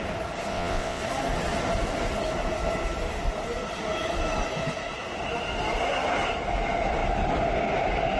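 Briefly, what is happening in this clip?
Electric train running, heard from inside the carriage: a steady rumble of the wheels on the track under the whine of the traction motors.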